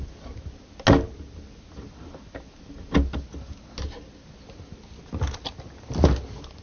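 Large pliers working a non-reusable metal hose clamp off the heater-to-circulation-pump connection of a dishwasher: a few scattered sharp clicks and snaps, the loudest about half a second in.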